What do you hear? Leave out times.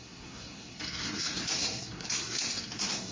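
A couple of light knocks.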